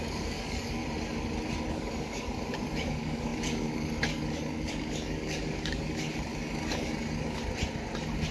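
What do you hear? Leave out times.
An engine running steadily.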